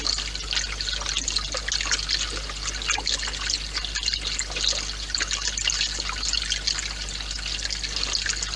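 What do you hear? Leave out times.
Water trickling and dripping steadily over a small stone fountain, a busy patter of tiny drips. One sharp click stands out late on.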